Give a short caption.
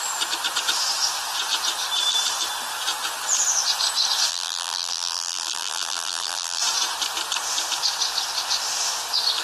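Rain pattering on a bird feeder as a dense run of light taps, with small birds giving short high chirps scattered throughout.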